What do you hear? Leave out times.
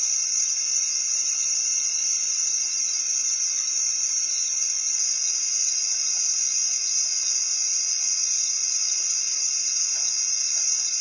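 Steady high-pitched chorus of night insects such as crickets and katydids, several trilling at different pitches without a break.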